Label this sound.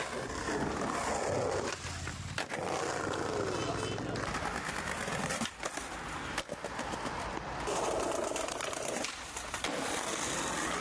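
skateboard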